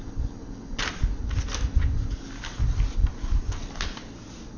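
Rustling with scattered soft clicks over a low rumble.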